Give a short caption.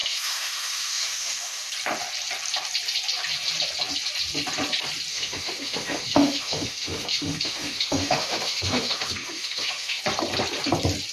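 A pestle grinding chili sambal with shrimp paste in an earthenware cobek: rapid rough scraping and knocking strokes over a steady hiss.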